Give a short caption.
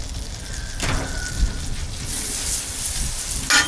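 Butter sizzling as a block of it is rubbed across the hot steel top of a Blackstone flat-top griddle, melting and foaming.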